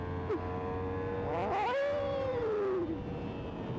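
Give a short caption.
Yamaha MT-10's crossplane inline-four engine running under way.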